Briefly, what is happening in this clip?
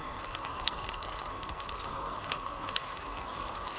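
Baghrir (Moroccan semolina pancake) batter cooking in a hot nonstick frying pan: a faint steady hiss with scattered small pops and clicks, as bubbles rise through the batter and burst into the holes that mark a well-made baghrir.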